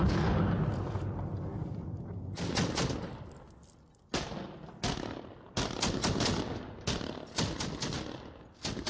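Short bursts of fire from a belt-fed PKM-type machine gun, a few rounds each and about a second apart, with a near-quiet gap about three and a half seconds in. It opens with a louder burst that rolls on for about a second.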